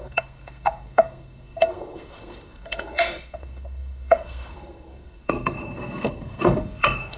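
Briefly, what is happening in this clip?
Cordless drill with a socket running in short bursts on the wheel hub of a brake disc.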